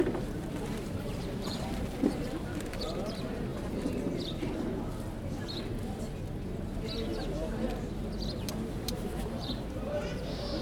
People Wailing in silence: a soft rumor, birds and the replacement of chairs: people entering and leaving the place. (Recorded with Zoom4HN)